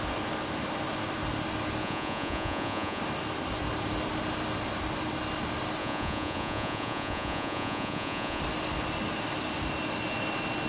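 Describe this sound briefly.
Airbus A320 jet engines running, heard from inside the cabin: a steady rush with a constant hum and whine.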